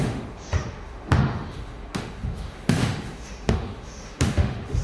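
A light ball kicked back and forth and bouncing on a tiled courtyard floor: sharp smacks about once or twice a second, each with a short echo off the surrounding walls.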